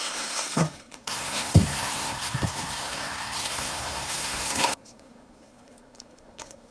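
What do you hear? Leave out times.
Kitchen work sounds: a plastic bag crinkling and knocks.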